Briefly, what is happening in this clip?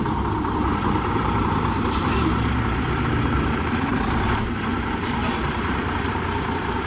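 Cummins N14 Celect Plus diesel engine of an International Paystar 5600 dump truck running as the truck is manoeuvred, getting gradually louder, with a few short sharp sounds.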